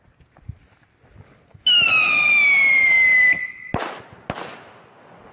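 Whistling firework set off low to the ground: about one and a half seconds in, a loud whistle falls steadily in pitch for under two seconds over a hiss, then two sharp bangs about half a second apart. It goes off without rising into the air.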